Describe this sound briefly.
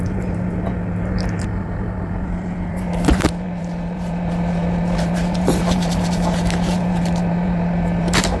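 Boiled dal being poured and spooned into a pan of fried green masala: liquid splashing and dripping.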